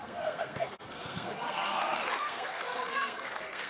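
Several men's voices shouting over one another on a football pitch, loudest in the middle, after a brief drop in sound about a second in.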